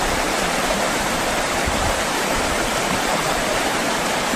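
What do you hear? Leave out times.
Shallow rocky stream running over stones, water rippling and splashing through small cascades in a steady rush.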